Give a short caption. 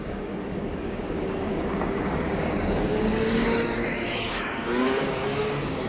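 Street traffic: a car driving past on the road.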